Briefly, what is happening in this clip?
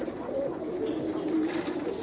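A flock of domestic pigeons cooing together in a small loft, many overlapping calls at once, with a few faint clicks among them.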